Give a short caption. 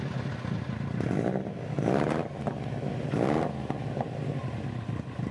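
Turbocharged flat-four of a modified Subaru Impreza WRX heard at the exhaust, free-revved repeatedly while standing still. The pitch climbs and falls back over and over, with a rough, crackly edge on the way down.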